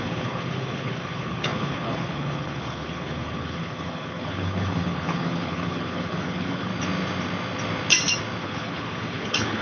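Steady electric motor and fan hum, with two sharp clacks near the end.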